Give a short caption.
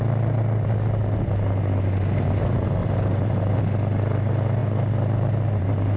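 Kawasaki Z650 parallel-twin engine pulling hard.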